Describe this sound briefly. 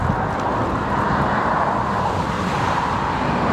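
Twin-engine jet airliner on short final, its engines a steady rushing noise as it approaches.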